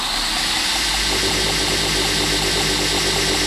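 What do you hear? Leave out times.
Belt grinder running while a knife blade made from old bearing steel, held in a bevel jig, is ground against the abrasive belt.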